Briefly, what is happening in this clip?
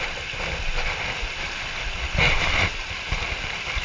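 Steady rush of a flowing river, with scattered knocks and rustles from a spinning rod and reel being handled close to the microphone.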